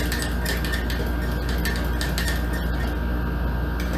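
A utensil stirring egg yolks into hot tea in a small cup, clicking against the cup's sides. The clicks come thickly at first and thin out after about two seconds, over a steady low hum.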